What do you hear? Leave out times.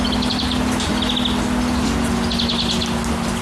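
Small birds calling.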